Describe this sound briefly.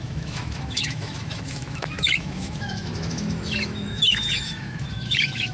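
Budgerigars chirping in an aviary: many short, sharp calls scattered throughout.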